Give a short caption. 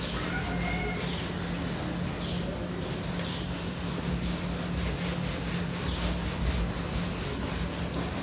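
Duster rubbing back and forth across a whiteboard, wiping off marker writing in repeated scraping strokes, over a steady low hum.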